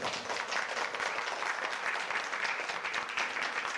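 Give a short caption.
Audience applause.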